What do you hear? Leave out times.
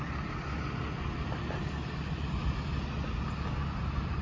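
A Cummins 6.7-litre diesel idling steadily.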